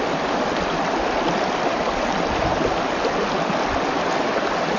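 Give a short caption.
Shallow stream flowing over stones: a steady, even rush of running water.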